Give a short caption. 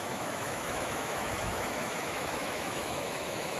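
Small rocky mountain creek rushing and splashing over stones in a steady, unbroken wash of water noise, with a few brief low thumps early on.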